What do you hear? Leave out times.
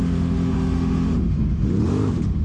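Can-Am Renegade ATV's V-twin engine running close up, revving up and dropping back again and again while working through mud.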